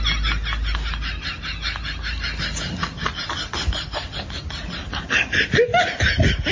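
Laughter in quick repeated pulses, about five a second, easing off in the middle and picking up again around five seconds in.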